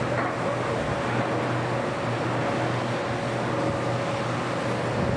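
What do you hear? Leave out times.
Industrial machinery running: a steady loud noise with a constant low hum and a higher whine that fades in and out.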